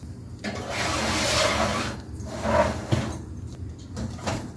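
Metal cake pans being slid onto an oven's wire rack: a soft scraping hiss, then a few light clinks of pan against the rack.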